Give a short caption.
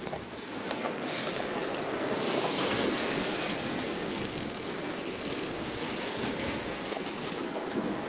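Rough surf breaking and washing against a rock jetty, with wind buffeting the microphone.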